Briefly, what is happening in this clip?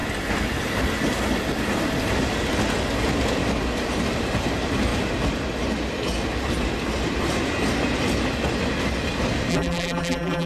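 Container freight train wagons rolling past, a steady rumble of wheels on rail with clicking over the rail joints.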